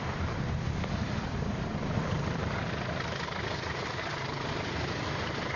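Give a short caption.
Diesel locomotive engine working hard as a train climbs a gradient.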